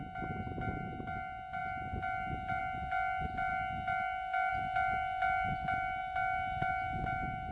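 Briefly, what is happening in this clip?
Railway level-crossing warning bell ringing, a steady metallic ding repeated at an even quick rate, warning of a train approaching on the line. A loud low rushing noise runs underneath.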